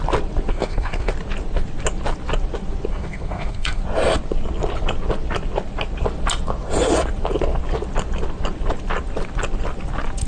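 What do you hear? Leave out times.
Close-miked eating of spicy jjamppong noodle soup.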